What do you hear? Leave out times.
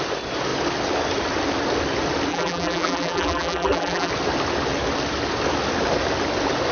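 Waterfall and stream water rushing in a steady, even hiss.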